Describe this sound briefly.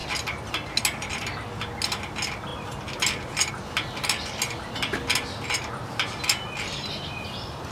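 Scattered light metallic clicks and clinks of tools and parts being worked in a car's engine bay.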